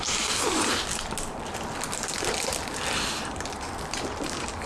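Biting into and chewing a mouthful of crispy, sauce-glazed fried chicken wrapped in seaweed, a string of irregular crunches.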